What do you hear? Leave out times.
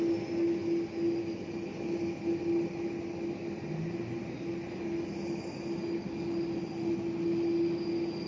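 Jet airliner engines running at idle power as the aircraft taxi on the apron: a steady, loud whine over a rushing noise.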